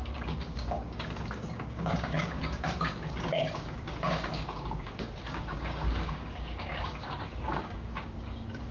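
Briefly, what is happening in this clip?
Filtered vegetable oil pouring in a thin stream through a plastic funnel into a plastic jerry can, trickling.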